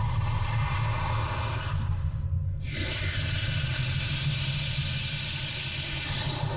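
A loud hissing noise in two long stretches, broken off for about half a second two seconds in, over a steady low rumble.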